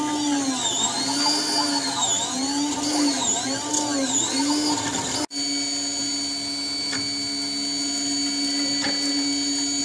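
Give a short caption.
Printrbot Simple Metal 3D printer printing.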